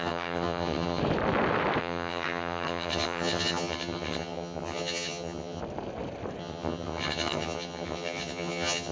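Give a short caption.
Fuji mountain bike descending dirt singletrack at speed: tyres crunching over the trail and the bike rattling with many sharp clicks and knocks over bumps, mixed with wind noise on the microphone.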